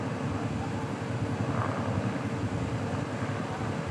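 Steady hum of a swarm of light-show drones hovering in formation, one even tone over a low rumbling outdoor background.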